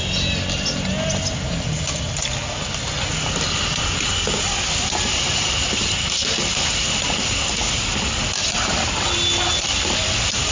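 Food deep-frying in a large aluminium pot of hot oil: the oil sizzles steadily while a wire skimmer clinks against the pot several times as fried pieces are lifted out, over a steady low rumble.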